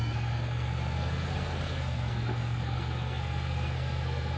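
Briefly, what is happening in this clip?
Pickup truck engine racing on a drag strip.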